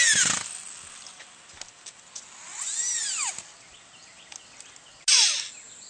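Circular saw run in short bursts, four times, its whine rising and then falling in pitch within under a second each time.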